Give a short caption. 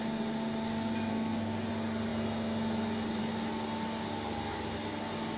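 Steady hum of running industrial machinery: a low drone and a higher steady whine over a broad hiss.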